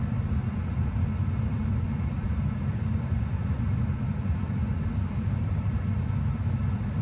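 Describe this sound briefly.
Steady low rumble of a Tesla's cabin, even and unchanging, with a faint steady hum above it.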